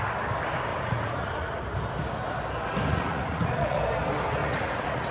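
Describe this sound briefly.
Busy, echoing sports hall during volleyball play: players' voices calling and chattering, with repeated sharp thuds of volleyballs being hit and bouncing on the hardwood floor.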